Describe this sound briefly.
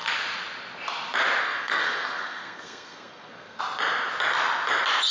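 Table tennis rallies: the plastic ball clicking in quick succession off the rubber-faced bats and the tabletop, in several rallies separated by short pauses between points.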